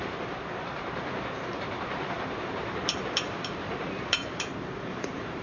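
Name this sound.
train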